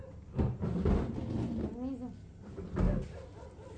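A few dull knocks and bumps of household things being handled and moved about, the loudest about a second in and again near three seconds, with a brief faint voice in between.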